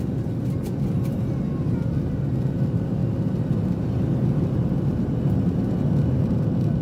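Cabin noise of a Boeing 737-800 at takeoff thrust: a steady deep rumble from its CFM56-7 engines and the airflow, with a steady hum over it, as the jet rolls down the runway and lifts off. A few faint clicks come in the first second or so.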